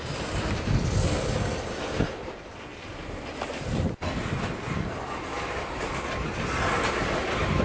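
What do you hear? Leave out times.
A freight train of covered hopper cars rolling past at close range: steel wheels rumbling and clattering on the rails, with frequent metallic clanks.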